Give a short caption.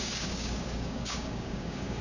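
Kitchen handling sounds as a gelatin-set pork terrine is worked out of its mould: a few sharp knocks and short scrapes.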